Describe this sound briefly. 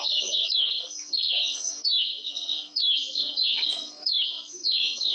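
Female yellow white-eye (kecial kuning) giving its 'ciak ciak' call.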